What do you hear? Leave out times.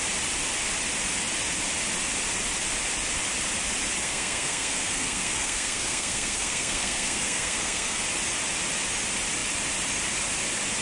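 Steady rushing of a mountain stream's water, an even hiss with no breaks.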